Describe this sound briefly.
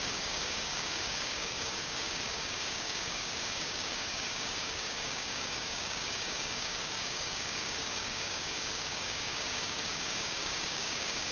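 Loud, steady hiss of static, strongest in the high frequencies, with no breaks or other events: the noise of a corrupted stretch of recording.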